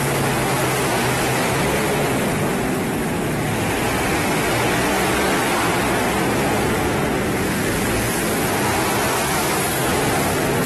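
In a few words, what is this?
pit bike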